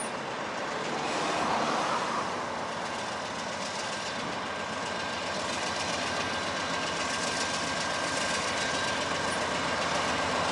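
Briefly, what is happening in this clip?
Freight train of GE diesel-electric locomotives (C44-9W and ES44DC units, with an EMD GP50 trailing) pulling past under power: a steady mix of engine and rail noise that grows louder as the locomotives come alongside.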